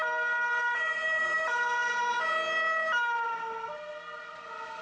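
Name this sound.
siren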